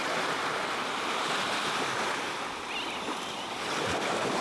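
Small waves breaking and washing up the beach, a steady rush that swells about one and a half seconds in and again near the end, with some wind on the microphone.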